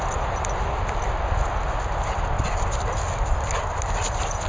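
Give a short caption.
Dogs' footfalls on turf as a Labrador and an English Setter run and play, with a steady low rumble and many faint short ticks.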